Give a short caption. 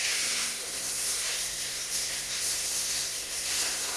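A steady low hum.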